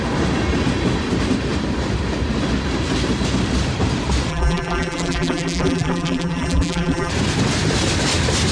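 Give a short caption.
BNSF manifest freight train of tank cars and covered hoppers rolling past: a steady rumble of steel wheels on rail with clickety-clack over the rail joints.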